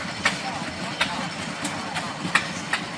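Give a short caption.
Outdoor ambience of indistinct voices and a running engine.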